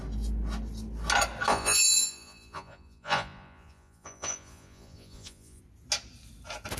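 Hand wrench and socket clinking and knocking on the steel lower control arm's 19 mm nut and bolt: a cluster of loud metallic clinks with a brief ringing about one to two seconds in, then scattered lighter taps and knocks. A low hum underneath stops just before the loud clinks.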